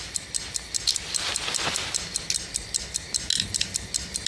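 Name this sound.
pocket watch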